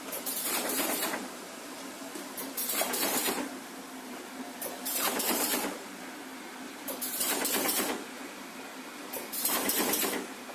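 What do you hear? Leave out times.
Automatic carton partition assembly machine running in its work cycle.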